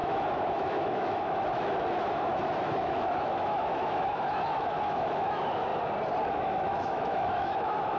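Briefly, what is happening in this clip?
Large indoor crowd of spectators at a boxing match: many voices shouting at once, a steady, unbroken din.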